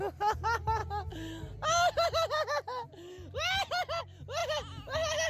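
Laughter: a person laughing in several runs of quick, high-pitched 'ha-ha' bursts, with short breaths between the runs.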